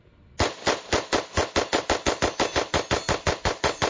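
CMMG Banshee AR pistol in 4.6x30mm fired rapidly, a string of about two dozen shots at roughly six a second, starting about half a second in.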